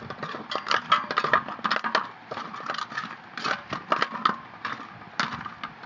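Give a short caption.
Turmeric-coated raw green banana (plantain) pieces being mixed by hand in a steel bowl: a long run of irregular clicks and knocks as the pieces and fingers hit and scrape the metal.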